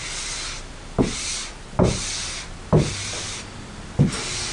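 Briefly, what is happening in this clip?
Hand squeegee stroking over a wet vinyl decal on a car hood, squeezing the soapy application solution out from under it.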